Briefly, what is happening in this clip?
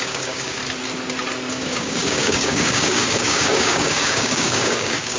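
Shark upright vacuum cleaner running over carpet, its motor humming steadily while small pieces of debris rattle and crunch up the nozzle in several loud surges.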